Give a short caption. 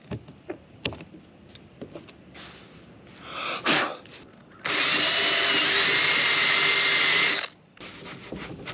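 Clicks, taps and scraping as an old clearance-light base is worked off the motorhome roof.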